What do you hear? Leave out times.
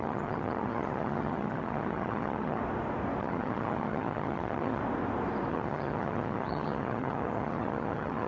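Steady distant outdoor rumble.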